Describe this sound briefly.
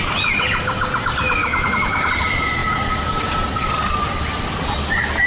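Birds singing: chirps, quick pitch glides and trills over a steady hiss.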